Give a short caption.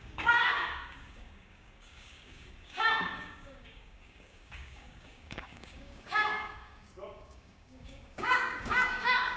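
Taekwondo sparring shouts (kihap): about a dozen short, sharp, high-pitched yells from the fighters as they attack, some coming in quick pairs. The yells ring in a large hall.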